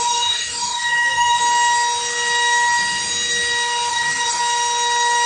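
Sharper Image Gravity Rover wall-climbing remote-control car running on the ceiling, its suction fan giving a steady high-pitched whine over a hiss.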